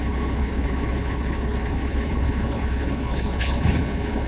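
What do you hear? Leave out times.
Garbage truck's diesel engine running steadily with a low rumble.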